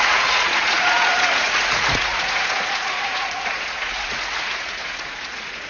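Large audience applauding and cheering, with a few voices whooping over the clapping; the applause dies down gradually.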